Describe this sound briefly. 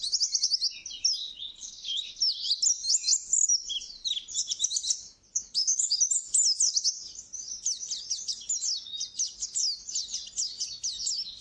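Pleci (white-eye) singing: long, fast, high-pitched warbling trills and rolls, with only brief breaks.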